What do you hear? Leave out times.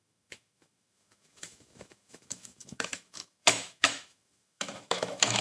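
Handling noise from a plastic VHS cassette and its hinged plastic case: clicks, knocks and scraping in several separate bursts.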